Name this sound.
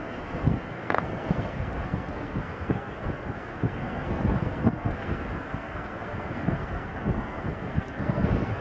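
wind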